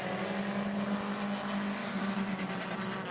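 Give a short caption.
A pack of race car engines running hard around a short oval, several engines at once.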